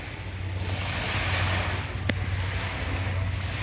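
Small waves lapping and washing onto a sandy shore, the wash swelling twice, over a steady low rumble of wind on the microphone. One short click a little past halfway.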